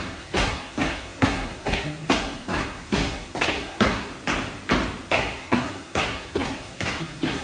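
Footsteps of people marching in place on a hard floor: an even run of soft thuds, about two to three a second, as they walk it out between exercises.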